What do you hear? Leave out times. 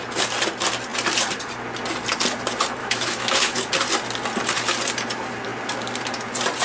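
Aluminum foil crinkling and crackling without a break as it is rolled and crimped by hand tightly around a log of meatloaf.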